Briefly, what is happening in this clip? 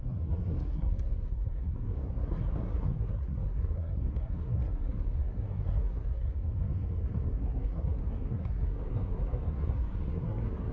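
Loud, steady wind rush buffeting a GoPro's microphone on a bicycle descending a mountain road at speed.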